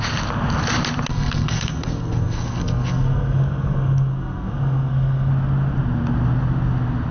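Low, steady engine hum that holds a couple of level tones, with a quick cluster of sharp clicks and crackles between a half and two seconds in and a single click near the end.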